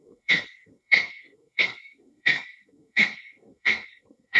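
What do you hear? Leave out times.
Kapalabhati breathing.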